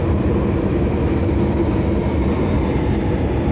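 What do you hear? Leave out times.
Escalator running steadily on a long descent into an underground metro station, a continuous mechanical rumble and hum.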